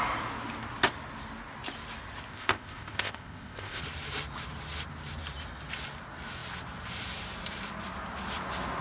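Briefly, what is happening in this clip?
Paper towels rustling and wiping inside an open differential housing as leftover gear oil and brake cleaner are mopped out.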